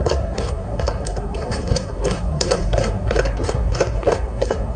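Ratchet clicking in quick, uneven ticks as its handle is worked back and forth, loosening an oil filter band wrench.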